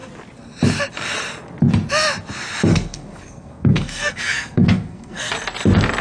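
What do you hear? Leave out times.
A woman gasping for breath over and over.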